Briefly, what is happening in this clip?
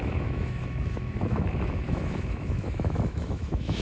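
Wind buffeting the microphone and choppy water splashing, recorded from a boat under way.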